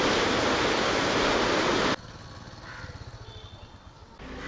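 Turbulent floodwater rushing and churning, a loud steady noise that cuts off abruptly about two seconds in, leaving faint outdoor ambience.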